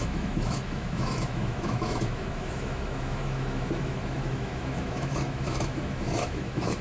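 Large tailoring scissors cutting through cotton dress fabric along the armhole line, in a series of irregular snips and slides of the blades, with one sharper click near the end.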